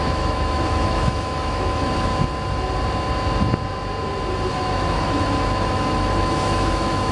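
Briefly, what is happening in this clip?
Ship's engines droning steadily: a low rumble with a constant high-pitched whine over it.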